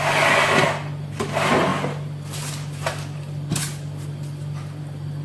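A metal baking tray dragged and turned on a kitchen countertop, making two scraping rubs in quick succession, followed by a few light knocks and clicks as the tray and the dough on it are handled. A steady low hum runs underneath.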